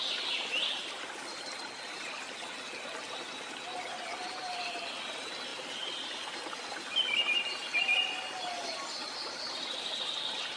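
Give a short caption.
Several small birds chirping and trilling over a steady background hiss.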